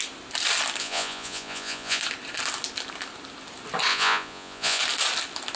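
Plastic sweets packet crinkling and crackling in short bursts as it is handled and a corner is torn off to open it, loudest about four to five seconds in.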